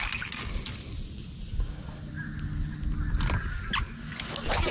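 A released bass splashing back into the river water, then birds calling in the distance and a few sharp clicks near the end.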